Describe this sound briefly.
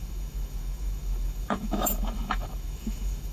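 Long steel screwdriver bits from a Devon 800173C005 set clinking against each other as they are handled.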